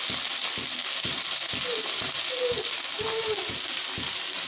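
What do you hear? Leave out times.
Chopped onion, green chilli, ginger and garlic sizzling in hot oil in a wok, a steady hiss full of fine crackling pops.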